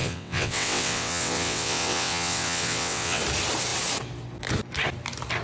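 Water sprayed from a hand-held hose nozzle onto a lionfish on a plastic cutting board, rinsing it: a steady hiss that starts about half a second in and stops suddenly about four seconds in. Knocks and clatter from handling the fish and board come before and after the spray.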